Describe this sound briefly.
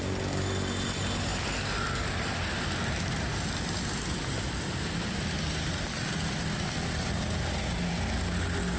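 Busy road traffic passing close by.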